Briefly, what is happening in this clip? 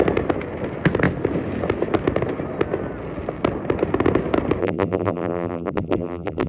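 New Year's fireworks and firecrackers going off all around in a dense, irregular stream of bangs and crackles that never lets up.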